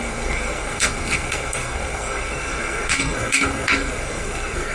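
Metal spoon clinking and scraping against a wok while stirring taro stems in a simmering sauce: a sharp clink about a second in, a few lighter taps after it, and a louder cluster of clinks around three to four seconds in.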